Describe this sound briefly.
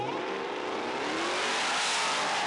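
A Ford Mustang and a first-generation Chevrolet Camaro launching side by side in a drag race at full throttle. Their engines rev up as the cars pull away.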